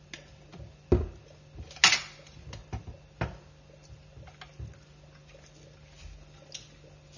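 Kitchen handling sounds: scattered knocks and clatter as a plastic squeeze bottle of dressing is set down on the counter and a glass baking dish is moved. A low thud comes about a second in and the loudest sound, a short noisy scrape-like burst, about two seconds in, followed by a few lighter clicks.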